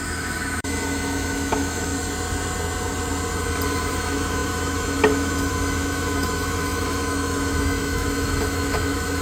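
Small electric motor of a JMA Nomad key-duplicating machine running steadily while a key is cut, with a few faint clicks from the carriage.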